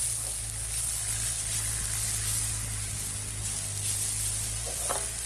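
Freshly grated coconut sizzling in a black kadai over a wood fire as it is stirred with a spatula, dry-roasting on medium heat until the coconut dries out. A steady hiss.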